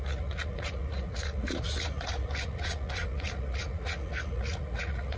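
Metal parts of a Milwaukee 2754 impact wrench's front housing and hammer mechanism being turned and worked by hand, giving an even run of small clicks about four times a second, with a slightly heavier knock about one and a half seconds in.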